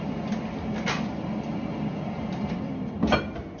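Kitchen handling sounds over a steady low hum: a light knock about a second in and a louder, sharp clack a little past three seconds in, like a cupboard or counter knock.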